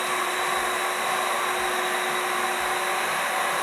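Window-cleaning robot running on the glass: its suction fan gives a constant hiss with a faint steady hum underneath.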